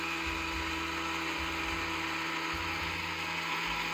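Electric mixer grinder (steel jar, plastic lid) running at full speed, grinding dry ingredients into fine powder: a loud, steady whirr that cuts off suddenly near the end.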